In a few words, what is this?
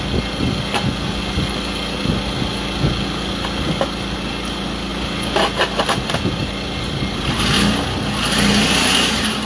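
food processor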